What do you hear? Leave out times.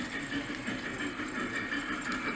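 Model steam locomotive and passenger cars running on three-rail O-gauge track.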